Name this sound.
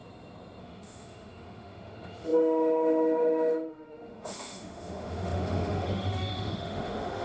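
train horn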